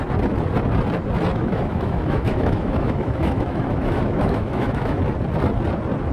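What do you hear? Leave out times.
City bus heard from inside the cabin while under way: a steady rumble of engine and road noise, with frequent light rattles.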